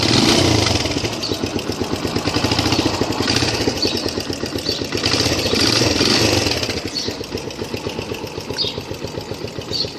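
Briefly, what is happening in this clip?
Suzuki Yes 125 motorcycle's single-cylinder four-stroke engine running and being revved.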